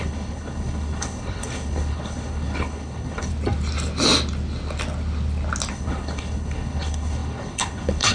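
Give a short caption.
Close-up mukbang eating sounds: soft chewing of rice and chicken, with a handful of sharp clicks of a fork against a plate, over a steady low hum.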